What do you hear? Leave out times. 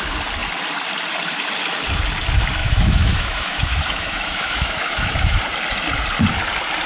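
Wind buffeting the microphone in irregular low gusts over a steady rushing hiss.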